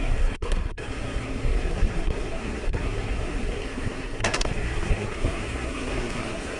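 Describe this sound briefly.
Kubota RTV900's three-cylinder diesel engine idling steadily in neutral.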